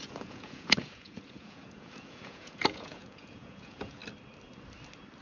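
Wood campfire burning with a low crackle and a few sharp pops: the loudest about a second in, another near three seconds and a smaller one about four seconds in.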